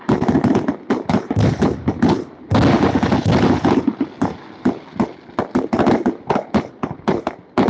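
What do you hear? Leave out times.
Fireworks display.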